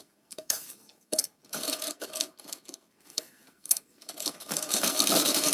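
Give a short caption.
Sewing machine stitching a half-inch seam that joins a cuff to a kurta sleeve.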